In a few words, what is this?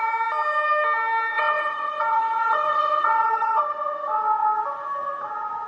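police siren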